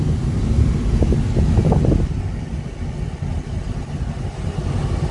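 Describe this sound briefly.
Steady road and engine rumble of a car driving at low town speed, heard from inside the cabin.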